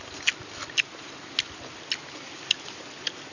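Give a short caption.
A person chewing crisp guava.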